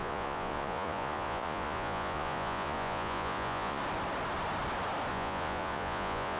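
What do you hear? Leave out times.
Wind rush and the buzz of the F27C Striker's electric motor and pusher propeller, picked up by the plane's onboard camera, loud and near distortion.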